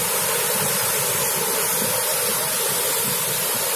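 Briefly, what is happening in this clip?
Dhuandhar Falls on the Narmada River: a broad cascade of fast water pouring over the rock ledge in a loud, steady rush.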